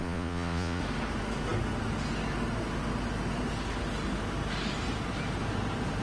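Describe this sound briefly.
Hot spring coiling line running, a steady industrial machinery din with occasional clicks and knocks as a red-hot steel bar is fed through its roller conveyor.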